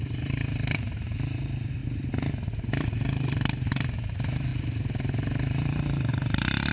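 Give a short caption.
Quad bike (ATV) engine running and revving as the bike weaves through a slalom, with several short clatters.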